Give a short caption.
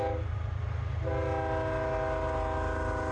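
Diesel locomotives of a loaded tank-car train blowing a multi-note air horn for a grade crossing.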